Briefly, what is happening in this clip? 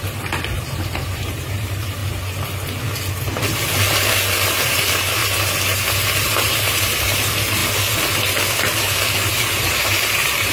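Raw chicken pieces sizzling in hot oil in an aluminium pot.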